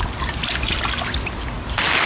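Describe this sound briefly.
Water sloshing and dripping in a pot as hands wash chopped meat in lemon water.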